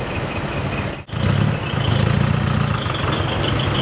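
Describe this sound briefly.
Heavy decorated trucks (dekotora) with split-manifold exhaust driving off one after another. Their diesel engines rise in pitch in steps as they accelerate through the gears.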